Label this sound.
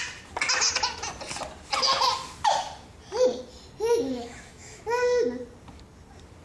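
baby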